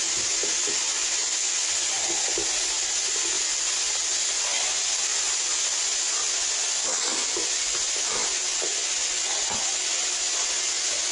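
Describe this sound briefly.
A borzoi mouthing and chewing a feathered toy: faint soft clicks and rustles over a steady hiss.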